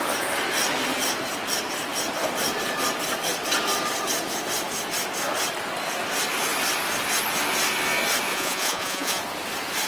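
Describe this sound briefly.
A butcher's hand bone saw cutting back and forth through the rib bones of a beef forequarter in quick, even, repeated strokes.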